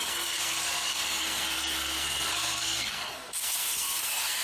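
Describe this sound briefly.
Corded circular saw ripping a long pine board lengthwise, its motor running steadily under load.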